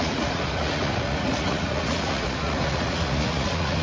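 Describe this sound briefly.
A diesel-hauled passenger train passing.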